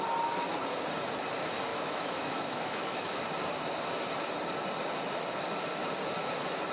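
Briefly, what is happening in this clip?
Steady jet-engine whine and hiss on an aircraft carrier's flight deck, with several high thin tones held steady.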